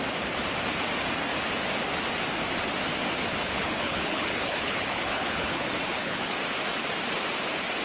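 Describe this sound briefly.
Victoria Falls: a steady, loud rush of falling water.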